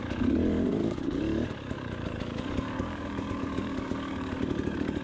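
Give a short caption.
Dirt bike engine heard from on board while riding, the revs rising and falling again and again with the throttle.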